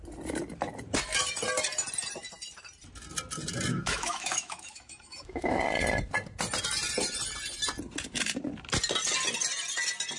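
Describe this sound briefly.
Glass jars and bottles tumbling down concrete steps and smashing, one after another, with glass shattering and shards clinking.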